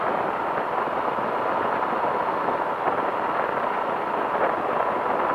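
Powered parachute's engine and pusher propeller running steadily in flight: an even, continuous drone with no breaks, on the low approach to landing.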